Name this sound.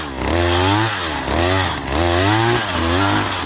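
earth auger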